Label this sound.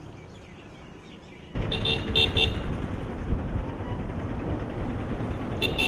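traffic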